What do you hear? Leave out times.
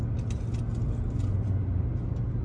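Road noise inside a moving vehicle.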